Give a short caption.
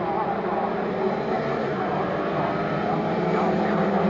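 A pack of historic Formula Vee and Formula B single-seaters accelerating hard, several engines rising in pitch together and stepping up through the gears.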